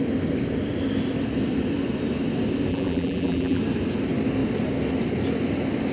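VL82M dual-system electric locomotive creeping up to a passenger coach to couple, running with a steady low hum. A few light metallic clicks come near the end.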